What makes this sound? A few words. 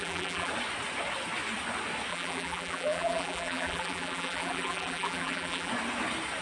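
voice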